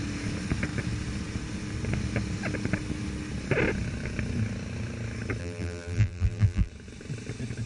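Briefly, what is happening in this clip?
Kawasaki KLR dual-sport motorcycle's single-cylinder four-stroke engine running steadily while riding, heard close up from the bike.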